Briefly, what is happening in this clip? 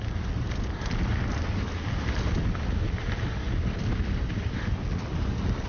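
Wind buffeting the microphone of a mountain biker's action camera during a fast downhill run on a dirt singletrack: a loud, steady rush that is heaviest in the low end, mixed with rumble and rattle from the bike on the trail.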